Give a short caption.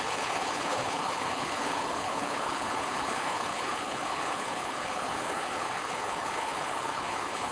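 Plastic film washing line running: a steady mechanical drone of its motors mixed with water churning in the washing tanks.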